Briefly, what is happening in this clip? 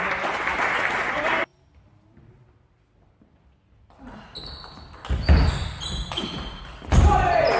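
Table tennis ball clicking off bats and the table during a rally.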